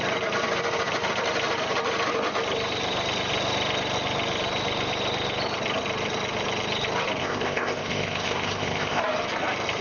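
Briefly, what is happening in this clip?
UME15 mini excavator's engine running steadily while its hydraulics work the boom and a homemade forklift-tine attachment, the engine note shifting a few times as the hydraulics take load.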